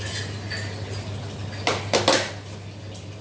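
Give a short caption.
A hand squishing and mixing a thick yogurt-and-gram-flour masala in a bowl.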